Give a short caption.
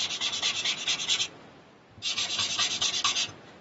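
Alcohol marker's felt nib scrubbing rapidly back and forth on paper in three runs of quick strokes, with a couple of short clicks in the pauses between them.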